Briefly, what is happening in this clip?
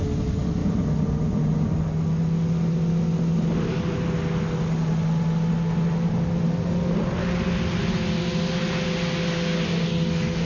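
Motors and propellers of a self-built FPV quadcopter, heard from its onboard camera: a steady whine whose pitch shifts with throttle, with several swells of rushing wind noise.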